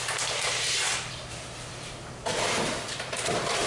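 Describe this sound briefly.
A run of short handling noises at a kitchen sink: rustling plastic and clicks and knocks as a countertop soap dispenser is fitted and pressed. A steady low hum runs underneath.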